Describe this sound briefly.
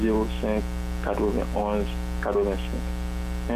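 A steady low electrical hum runs under everything, with short broken stretches of a voice over it.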